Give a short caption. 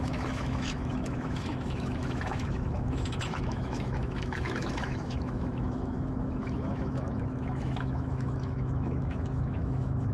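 Water sloshing and splashing against breakwater rocks as a hooked fish thrashes at the surface, with scattered short splashes. A steady low hum runs underneath.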